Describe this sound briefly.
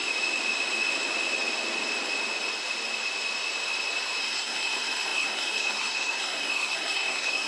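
R160 subway train rolling into the station with a steady, high-pitched squeal over the rumble of the cars.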